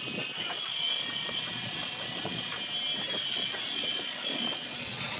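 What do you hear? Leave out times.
Workshop tool noise: continuous rough scraping and rasping, like sawing or sanding, changing abruptly a few times.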